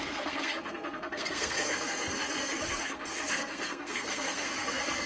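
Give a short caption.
Belt-driven wood lathe running while a long gouge cuts into a spinning coconut palm log, giving a steady scraping cut over the hum of the lathe.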